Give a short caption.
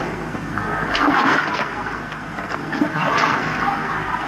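Sea water splashing and lapping around a wooden boat.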